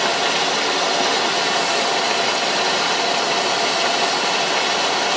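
A 90% high-efficiency gas furnace running with a steady hum and rush of air. Its draft inducer blower motor adds extra noise: the motor has gone bad and is due to be replaced.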